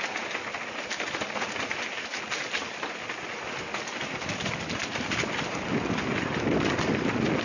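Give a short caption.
Mountain bike rolling along a dirt singletrack: tyres crunching over dry leaves and hard-packed earth, with frequent sharp clicks and knocks from the bike rattling over bumps.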